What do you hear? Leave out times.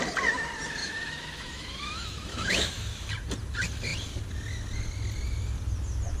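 Electric motor and drivetrain of a Redcat Landslide RC monster truck whining up and down in pitch as it speeds up and slows, over and over.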